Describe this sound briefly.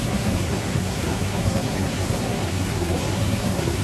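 Steady churning and bubbling of a plating tank's solution as it foams around a vise grip hung in the bath, over a steady low hum.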